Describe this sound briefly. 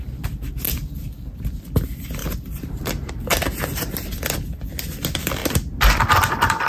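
Plastic packaging pouches crinkling and rustling in gloved hands as small items are packed into one, with scattered light clicks and taps.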